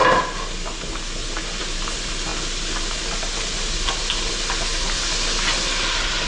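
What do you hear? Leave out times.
Heavy cream poured into a hot skillet of melted butter over a gas burner, hissing and bubbling as it goes in.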